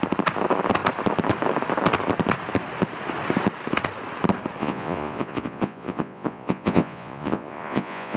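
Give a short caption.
Aerial fireworks display in a dense barrage.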